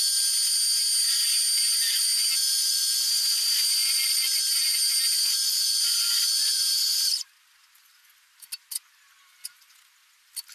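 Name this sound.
lathe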